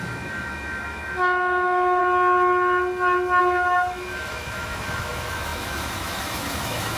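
Sprinter commuter train, a Siemens Desiro diesel multiple unit, sounding its horn as it pulls into the station. The horn is a held chord of several tones that starts about a second in and breaks briefly, lasting about two and a half seconds. The steady rumble of the train rolling past follows.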